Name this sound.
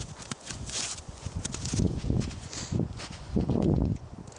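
footsteps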